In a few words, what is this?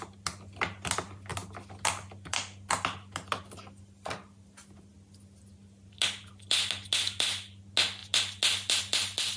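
pop-it toy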